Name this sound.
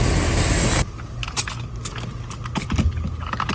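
spray bottle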